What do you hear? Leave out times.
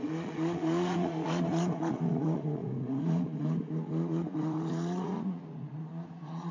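Suzuki Swift racing car engine revving hard.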